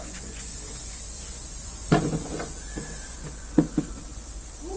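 A solid narra wooden door being handled: several sharp wooden knocks and clunks, one about two seconds in and two close together near four seconds, with a short creak near the end, over a steady high hiss.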